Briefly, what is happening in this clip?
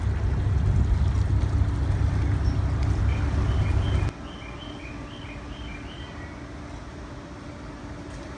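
Steady low engine rumble of a river boat under way.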